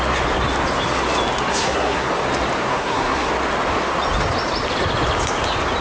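Soft footsteps of someone walking barefoot on a forest dirt path, over a steady outdoor hiss, with a few faint bird chirps about two-thirds of the way through.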